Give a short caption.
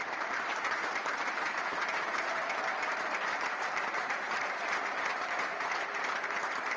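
Football crowd applauding: many hands clapping, dense and steady.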